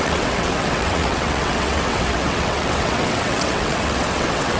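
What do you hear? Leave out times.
Steady sizzling and bubbling from a giant kazan of plov (carrots, meat and chickpeas cooking in oil), a continuous rain-like hiss with a low rumble underneath.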